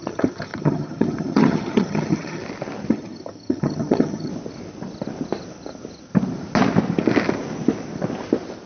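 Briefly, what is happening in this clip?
Fireworks going off: many bangs, pops and crackles in irregular clusters.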